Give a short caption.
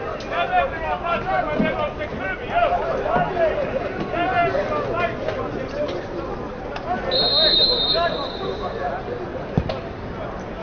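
Men's voices talking and calling out around a football pitch.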